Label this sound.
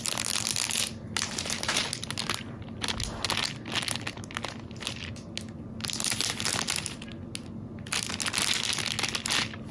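plastic bag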